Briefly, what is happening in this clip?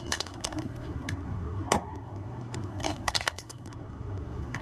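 Eggs cracked against the rim of a ceramic bowl and opened into it: a series of sharp taps and shell crackles, several of the taps ringing briefly off the bowl.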